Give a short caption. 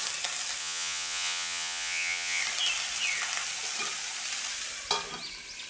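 Sliced pointed gourd sizzling as it is stir-fried in a hot kadai, with a spatula scraping and ticking against the pan.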